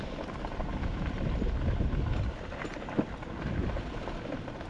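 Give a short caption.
Small motor vehicle running under way: a steady engine drone with a low rumble and irregular knocks and rattles from the ride.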